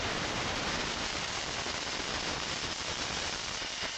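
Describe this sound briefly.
Compressed air hissing steadily from a blow-gun nozzle aimed at an LG G4 logic board, drying off the cleaning alcohol and flux residue.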